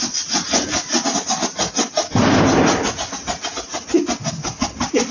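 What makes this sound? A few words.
firecracker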